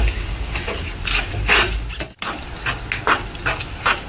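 Wooden spatula stirring thick semolina and flour halwa in a nonstick pan: soft, irregular scraping strokes.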